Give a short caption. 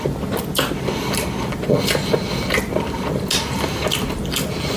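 A person chewing a mouthful of hard-shell vegan taco: faint, irregular crunches and mouth clicks.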